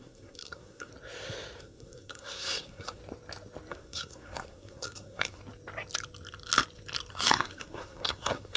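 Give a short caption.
Close-miked eating of Maggi instant noodles with bites into a raw green chilli: a steady run of sharp crunches and chewing clicks. A faint steady hum lies underneath.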